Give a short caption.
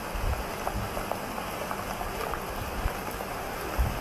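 A fine-tip ink pen drawing short strokes on a paper tile: a soft crackly scratching over a steady hiss, with irregular soft low thumps as the hands press on and shift the tile.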